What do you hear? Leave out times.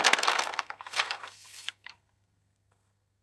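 Paper pages of a sketchbook rustling as they are handled and turned, in three bursts with short pauses between them.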